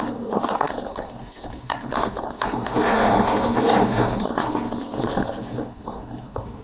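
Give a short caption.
Dried areca nuts (betel nuts) clattering against one another as a hand stirs and scoops through a heap of them, a dense rattle of many small knocks. It comes in two louder spells.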